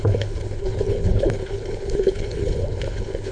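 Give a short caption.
Underwater sound picked up by a camera in a waterproof case.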